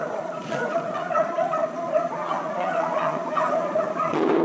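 A pack of beagles baying together in a steady chorus while running a rabbit. A sudden loud bang cuts in near the end.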